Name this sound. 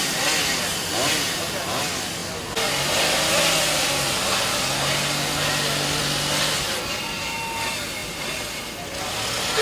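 chainsaw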